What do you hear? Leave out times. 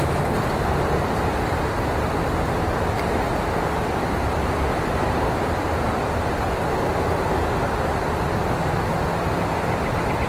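Steady outdoor background noise with a low hum underneath and no distinct events.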